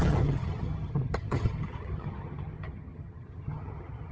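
Aerial fireworks shells bursting: a loud boom right at the start that trails off over about two seconds, then two sharp cracks about one and a half seconds in and a fainter pop near three seconds.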